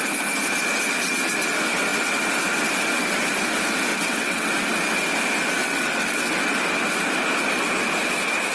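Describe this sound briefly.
BMW R1200GS motorcycle riding steadily along a road, heard as a loud, even rush of wind and road noise on a bike-mounted camera's microphone, with a steady high whistle over it.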